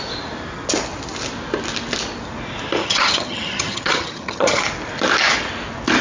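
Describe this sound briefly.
Black T-bar stiletto heels clicking on stone paving slabs as the wearer steps.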